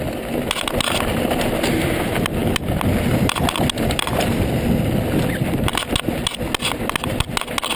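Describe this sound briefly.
Mountain bike rolling fast down a dry dirt trail: wind buffeting the microphone and tyres on dirt make a steady rumble.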